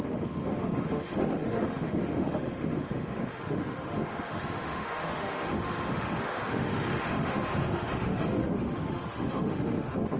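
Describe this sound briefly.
Boeing 767 airliner's twin jet engines at takeoff power as it lifts off and climbs away.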